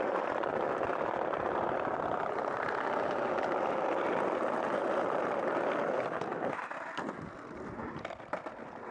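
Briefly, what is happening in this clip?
Skateboard wheels rolling fast over paving tiles.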